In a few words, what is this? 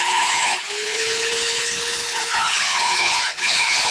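angle grinder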